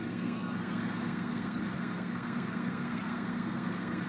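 Engine of a ride-on Bomag tandem asphalt roller running with a steady, even hum.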